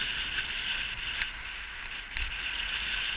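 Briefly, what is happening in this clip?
Steady rushing of wind and road noise on a camera riding a road bike downhill at speed.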